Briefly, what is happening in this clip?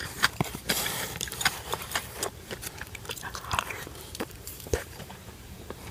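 Close-miked chewing of kakuteki, crunchy cubed daikon radish kimchi.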